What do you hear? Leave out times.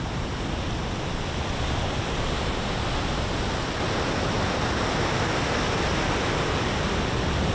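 Heavy surf breaking on a rocky shore.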